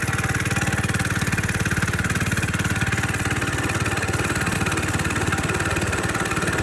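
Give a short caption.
Mini bike's small engine running while the bike is ridden, now going after a kink in its fuel line was taken out. The engine note shifts a few times.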